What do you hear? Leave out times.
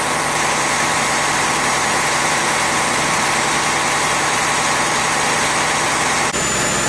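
Manure water rushing steadily out of a large pump-truck discharge pipe, mixed with the steady running of the truck's engine-driven pump.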